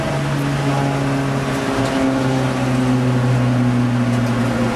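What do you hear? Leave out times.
Ford Fiesta XR2 race car engine heard from inside the cabin under racing load.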